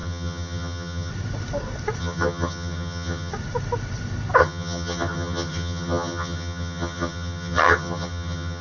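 Backyard hens clucking in short, scattered calls as they forage, with one brief, much louder call near the end.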